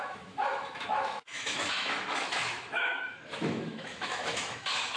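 A dog barking repeatedly, short barks following one another every half second or so.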